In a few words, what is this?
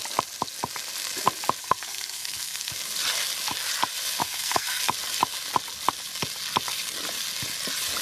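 frying oil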